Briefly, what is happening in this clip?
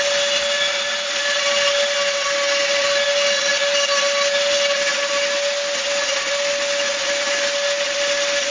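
Dremel rotary tool on a flex shaft running at steady speed with a steady whine, its diamond burr grinding into wet stone.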